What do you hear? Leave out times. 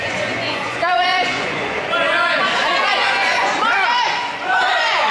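Crowd chatter in a hall.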